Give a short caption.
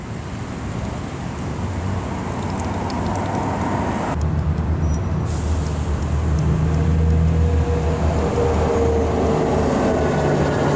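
A road vehicle passing.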